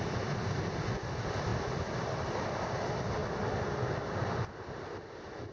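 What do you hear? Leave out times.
Langfossen waterfall's large volume of water crashing down a steep rock face.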